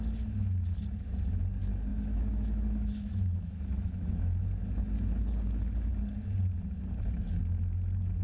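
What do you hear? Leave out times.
Snowmobile engine running under way, a loud steady low drone whose pitch rises and falls a little as the throttle changes.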